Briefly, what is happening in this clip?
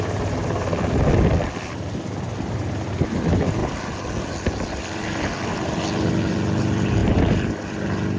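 Enstrom 280FX piston helicopter coming in to land: its turbo-normalized engine and main rotor running steadily as it hovers and settles onto its skids.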